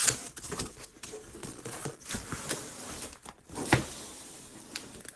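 Corrugated cardboard shipping box being handled and opened to get at its contents: a scraping slide near the start, rustling, and several short knocks of cardboard on the table, the loudest about three and a half seconds in.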